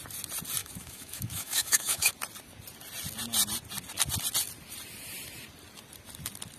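Paper and aluminium foil crinkling and scraping as a pocketknife cuts into a foil-wrapped fish, in a run of quick rasping strokes, thickest between about one and a half and four and a half seconds in.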